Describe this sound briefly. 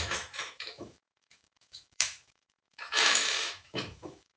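K'nex plastic rods and connectors rattling and clicking as they are handled and pressed together: several short bursts of rattling, with a few sharp single clicks between them.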